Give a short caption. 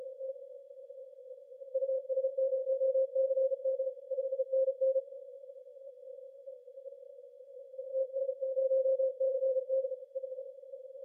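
Morse code (CW) on the 80-metre band, received through a Yaesu FTdx10 transceiver with a narrow CW filter.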